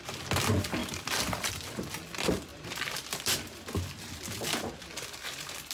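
Clear plastic film crinkling and rustling as it is peeled and pulled off a metal dish rack frame, in irregular crackles, loudest about two and a half and three and a half seconds in.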